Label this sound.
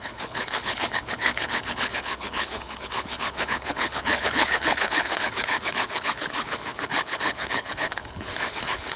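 hand saw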